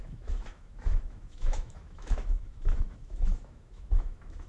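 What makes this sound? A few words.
footsteps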